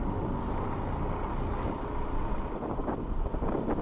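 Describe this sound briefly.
Motorcycle engine running steadily on the move, with wind rushing over the microphone.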